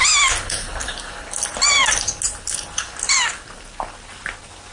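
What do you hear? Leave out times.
Very young kitten mewing.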